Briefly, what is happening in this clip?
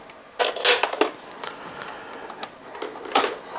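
A few sharp clicks and knocks as HDMI cable plugs are pulled from a video mixer's ports and handled against the plastic case, with faint rustling between them.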